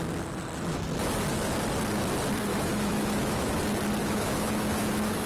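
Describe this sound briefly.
Radio-controlled model airplane's motor and propeller droning steadily in flight, with wind rushing over the onboard microphone.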